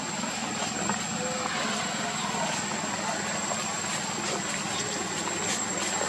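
Steady outdoor background: an even hiss with a thin, constant high-pitched whine and a few faint scattered ticks.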